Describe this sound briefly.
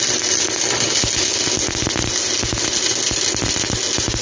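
Stick-welding arc crackling and sizzling steadily as a welding rod burns.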